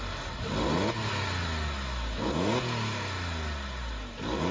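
Porsche 911's flat-six engine on its stock factory exhaust, blipped from idle three times, each rev rising and falling back to a steady low idle. The owner finds this factory exhaust note kind of quiet.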